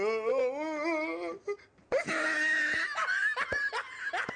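A person laughing in a long, wavering laugh, then a louder, noisier shriek about two seconds in, followed by short vocal bits and a few sharp clicks.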